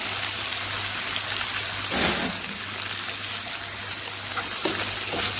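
Chicken liver and tomato sauce sizzling in a frying pan as a wooden spatula stirs it, a steady hiss over a low hum. There is one sharp knock, the spatula against the pan, about one and a half seconds in, and a few light scrapes later.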